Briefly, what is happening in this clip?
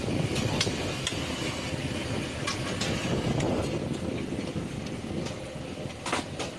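Metal spatula clicking and scraping against a flat iron dosa griddle and steel pots as potato masala is spread onto the dosas.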